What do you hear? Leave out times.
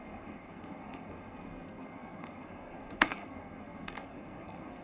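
A handful of light, scattered clicks over a steady background hiss.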